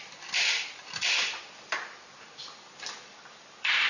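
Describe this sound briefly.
Kitchen knife slicing a raw carrot into rounds on a cutting board.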